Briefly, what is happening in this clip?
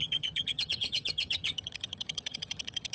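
Lovebird ngekek.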